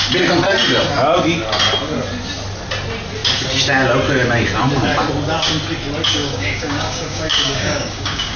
Hagenezen (inhabitants of The Hague) discussing stuff in at ice-cream parlor Florencia.
Recorded as part of The Hague Sound City for State-X/Newforms 2010.